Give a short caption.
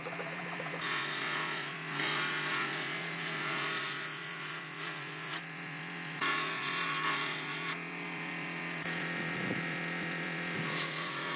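Ryobi 405 mm scroll saw running, its reciprocating blade cutting thin wooden strips: a steady motor hum under the rasp of the blade in the wood. The sound changes abruptly several times.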